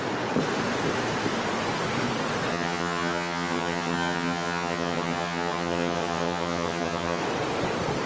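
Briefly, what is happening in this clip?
High Falls waterfall on the Little River: a steady, even rush of falling water.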